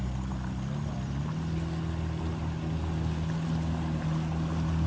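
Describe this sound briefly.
Outboard motor of a small metal boat running steadily under way, with water rushing along the hull.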